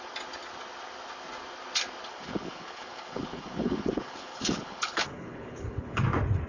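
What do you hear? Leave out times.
Screwdriver backing out the retaining screws of a PC case's top exhaust fan: scattered small sharp clicks and ticks, with bouts of rattling as the fan and case panel are handled, over a steady hiss.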